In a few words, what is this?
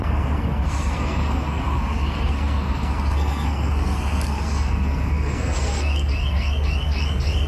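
bird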